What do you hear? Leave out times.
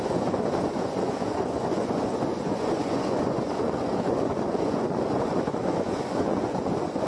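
Steady road noise of a car cruising at highway speed: an even rush of tyres on the pavement and wind, with no change in level.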